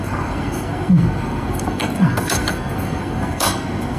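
A few light clinks of a metal spoon against enamel bowls as chili dip is scooped, the sharpest about three and a half seconds in. A short low hum from a voice about a second in.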